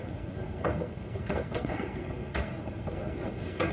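Small sharp clicks as a CR123A lithium battery is handled and pressed into the plastic clip battery holder on a circuit board, about five clicks spread over four seconds.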